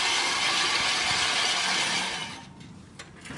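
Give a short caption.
Sun Joe reel lawn mower cutting tall grass.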